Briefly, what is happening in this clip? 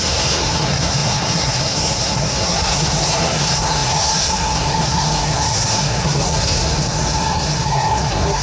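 Boeing 787-9 Dreamliner's twin jet engines running at low thrust as the airliner taxis past.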